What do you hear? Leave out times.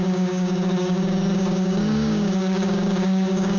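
Multicopter drone's electric motors and propellers, heard from its on-board camera as a loud, steady hum with a wavering beat as the rotor speeds shift against each other.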